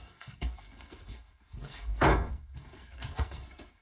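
A door being opened and handled: several knocks and clacks, with one loud bang about two seconds in.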